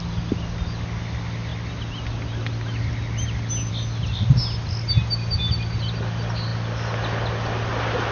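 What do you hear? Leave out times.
Small birds chirping in short, high calls over a steady low hum.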